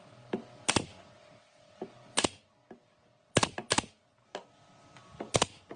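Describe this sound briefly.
About a dozen sharp knocks and clicks, irregularly spaced, some single and some in quick runs of two or three, typical of hand work on wood in a workshop. A faint steady hum sits underneath.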